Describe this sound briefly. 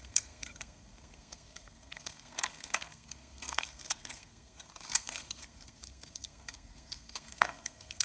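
A knife blade cutting and shaving into a bar of soap, crisp crackling scrapes at an irregular pace as flakes break away and crumble onto the pile.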